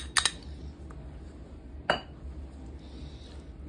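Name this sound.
spoon and bowl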